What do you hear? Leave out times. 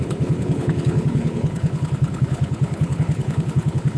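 Honda Vario scooter's single-cylinder engine idling steadily through an aftermarket racing exhaust. The exhaust's mounting bolt has worked loose, which the mechanic blames for a rattling "kretek" from the exhaust.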